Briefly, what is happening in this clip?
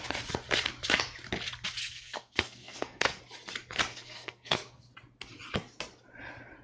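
A deck of tarot cards being shuffled by hand.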